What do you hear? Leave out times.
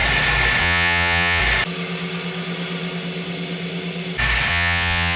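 Dyson Airwrap styler running while curling a section of hair: a steady rush of air with a high-pitched motor whine.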